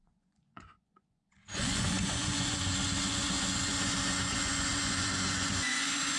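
Power drill running steadily for about five seconds with its bit pressed into a metal rivet head, then winding down, with a short burst of drilling again near the end. The rivet is not giving way yet, which the driller puts down to not pushing hard enough.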